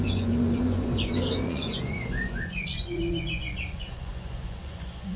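King cobra growling: a low, breathy hiss that dies away about halfway through. Small birds chirp and whistle throughout.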